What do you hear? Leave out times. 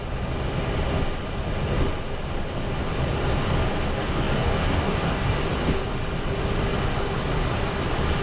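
Steady cockpit noise of an Airbus A320 taxiing: a constant hum from the idling engines and the cockpit fans, over an uneven low rumble from the wheels rolling along the taxiway.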